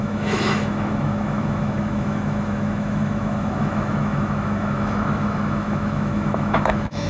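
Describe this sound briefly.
A steady low hum over faint background noise.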